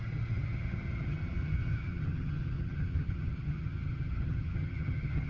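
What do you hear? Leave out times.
KTM adventure motorcycle's V-twin engine running under steady wind rumble on the bike-mounted camera's microphone while riding.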